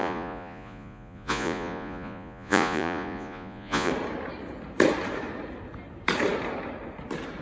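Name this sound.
tennis ball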